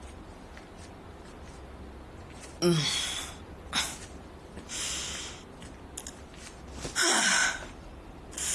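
A woman's startled gasps and wordless cries: a short cry falling in pitch about two and a half seconds in, breathy sighs after it, and a louder falling cry about six and a half seconds in, over a low steady hum.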